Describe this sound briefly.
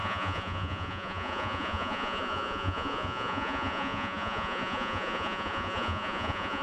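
Speedway car engine running hard at racing revs, heard from inside the cockpit.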